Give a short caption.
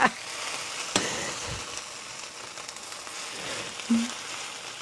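Diced potatoes sizzling as they fry in a stainless steel skillet, with a metal spatula scraping the browned crust off the pan and turning them now and then.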